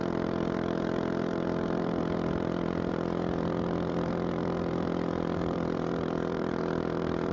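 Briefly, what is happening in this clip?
Husqvarna 701 Supermoto's single-cylinder engine with a Wings aftermarket exhaust, running steadily at cruising speed on the open road. Its note holds nearly constant, with only slight rises and dips in pitch.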